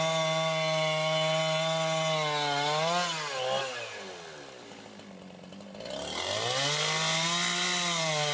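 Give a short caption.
Two-stroke chainsaw at full throttle ripping a red meranti log lengthwise.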